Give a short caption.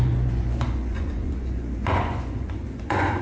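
Three sharp knocks on a wooden rolling board while a stuffed dough ball is pressed and shaped by hand, over a low hum that comes and goes.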